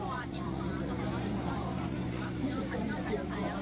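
Several people's voices talking at once, over a steady low hum.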